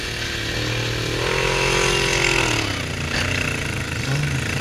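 Off-road buggy's engine revving: the pitch rises about one and a half seconds in, holds briefly under load, then drops back to a lower run.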